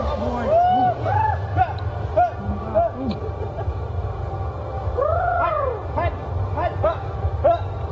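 Macaques calling: a run of short coos that rise and fall in pitch, with one longer, louder coo about five seconds in, over a low steady hum.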